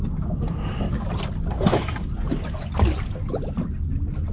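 Steady low rumble of wind and water around a small fishing boat, with scattered light knocks and clicks.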